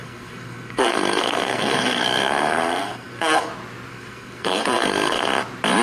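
T.J. Wisemen remote-controlled fart machine speaker playing recorded fart sounds with its boombox housing twisted closed. A long fart of about two seconds starts a second in, followed by three shorter ones. Closing the housing makes no noticeable difference to the sound.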